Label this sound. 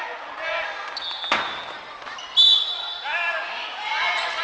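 ball hit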